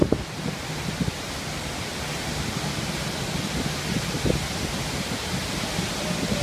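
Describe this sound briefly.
Steady rushing of Iguazu Falls' cascades and spray close by, with a few short gusts of wind buffeting the phone's microphone.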